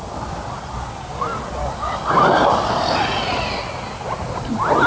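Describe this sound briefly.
Battery-powered brushless RC trucks accelerating and braking on a dirt track. Their motors and drivetrains whine, rising and falling in about eight separate bursts.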